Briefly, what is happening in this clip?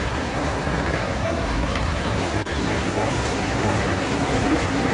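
Loud, steady rushing of floodwater flowing through a street.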